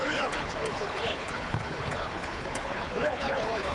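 Players shouting across a small outdoor football pitch, with a single dull thud of the ball being struck a little under halfway through.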